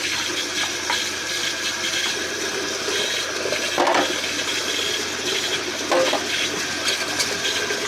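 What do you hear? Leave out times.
Water running from a kitchen tap into the sink while dishes are washed, with scattered sharp clinks and clatters of plates and utensils knocking together, a few ringing briefly.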